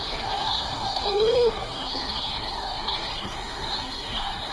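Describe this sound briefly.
Distant English hounds baying on a bear track.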